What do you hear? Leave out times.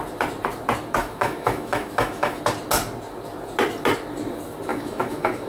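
A fork pricking thin rolled-out cracker dough on baking paper.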